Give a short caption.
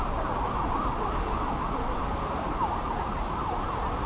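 Busy city-street crowd ambience: many people talking at once over a steady low traffic rumble, at an even level throughout.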